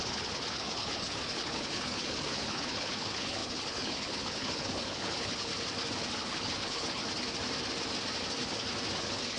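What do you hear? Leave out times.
Combine harvester running steadily while cutting barley, heard close to the header: a low engine hum under dense, even mechanical noise from the turning reel and cutter bar.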